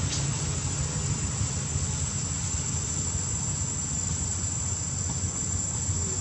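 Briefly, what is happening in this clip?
Insects droning steadily in the forest, one unbroken high-pitched tone, over a low steady hum.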